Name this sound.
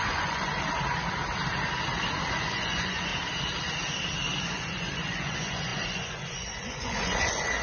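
train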